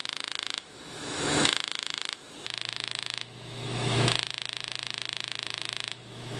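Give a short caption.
Skin-resurfacing laser and the suction tube beside it running during treatment.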